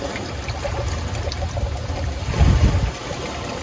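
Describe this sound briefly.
Water trickling as it is poured from a Stanley Trigger Action travel mug into a metal camp cup, over a steady low rumble.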